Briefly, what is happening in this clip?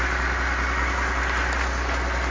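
Fishing boat's engine running with a steady low drone, with scattered light clicks from fish being handled on the deck.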